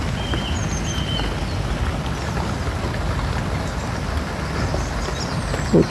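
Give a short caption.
Nightingale singing: separate phrases of quickly repeated short notes and a held whistled note, with pauses between, over a steady background hiss.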